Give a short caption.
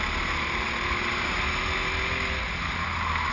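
Go-kart engine running at speed, heard from a camera mounted on the kart, its pitch rising and falling through the corners, with a heavy low rumble underneath.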